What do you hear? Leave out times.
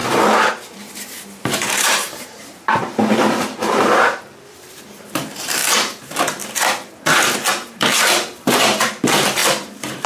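Metal broad knife scraping and spreading thinset mortar against a tile edge, in many short strokes and two longer drawn-out scrapes.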